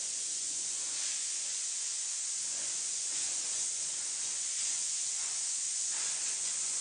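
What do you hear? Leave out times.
Steady, loud, high-pitched hiss of factory machinery, with faint scattered knocks and clatter beneath it.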